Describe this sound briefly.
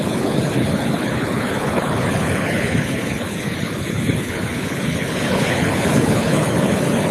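Strong sea waves breaking close in and washing up the beach.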